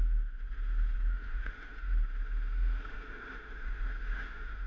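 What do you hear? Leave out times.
KTM off-road motorcycle engine running steadily while riding a rough stony track, with a heavy low rumble and stones clattering and scraping under the tyres.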